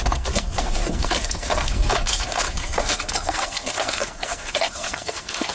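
An animal sound: a run of irregular sharp knocks and clicks, several a second, over a low rumble.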